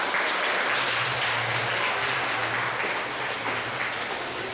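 Audience applauding, the clapping strongest early and thinning out. A low steady hum comes in about a second in.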